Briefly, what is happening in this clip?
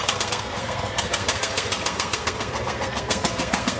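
Engine of a vintage Landini tractor running with a rapid, even chugging beat as the tractor drives off.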